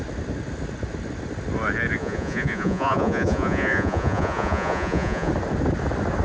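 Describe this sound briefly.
Outdoor street noise: wind on the microphone, an uneven rumble, mixed with passing traffic.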